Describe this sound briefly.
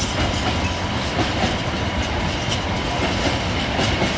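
Long container freight train rolling past, its wagon wheels clattering steadily over rail joints and pointwork, with a faint squeal of wheels on the rails.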